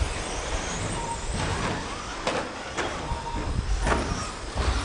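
Several 2WD short course RC trucks racing: the whine of their electric motors rises and falls as they speed up and brake. Several sharp knocks come from the trucks hitting the track.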